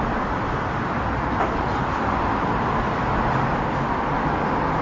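Steady city road-traffic noise, a continuous hum of cars going by with no single vehicle standing out.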